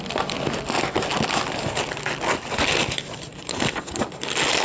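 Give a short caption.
Silver foil packet crinkling and rustling as it is handled and opened, in irregular bursts.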